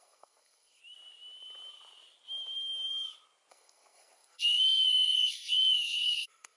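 Emergency whistle built into a backpack's sternum-strap buckle, blown as a signal. It gives four high-pitched blasts that grow louder, the last two long and almost run together.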